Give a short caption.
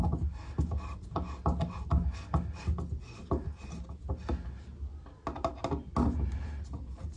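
Long hand screwdriver turning the screws that clamp a shower tray's waste fitting, tightened a little at a time. It makes irregular small clicks and creaks.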